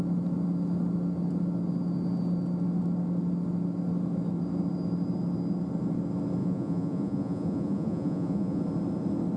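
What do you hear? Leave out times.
Inside the cabin of a Boeing 777-200 in the climb, its Pratt & Whitney PW4000-series turbofans at climb power.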